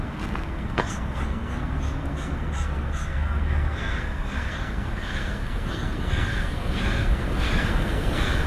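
A crow cawing in a quick run of about ten calls, roughly two a second, over a low steady background rumble.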